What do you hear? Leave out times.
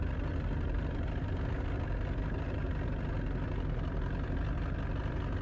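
Motorboat engine running steadily, a continuous low hum.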